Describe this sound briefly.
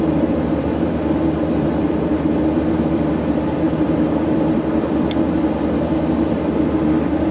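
Turboprop engine running steadily at ground idle, heard from inside the cockpit, its gas generator idling and its propeller unfeathered into low pitch. A steady, even drone that does not change.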